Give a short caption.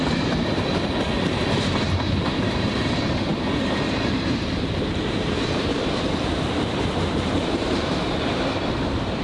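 Freight cars rolling past at close range: a steady heavy rumble of steel wheels on rail.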